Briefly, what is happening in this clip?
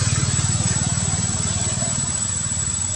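A motor vehicle's engine, a low, evenly pulsing rumble that fades steadily as it moves away.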